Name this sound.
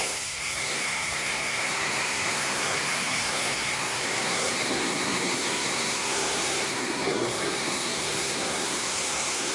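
pressure washer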